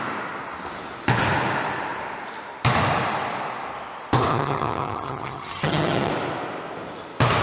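A volleyball being struck by hand: six sharp slaps about a second and a half apart. Each rings on in the long echo of a large gym hall.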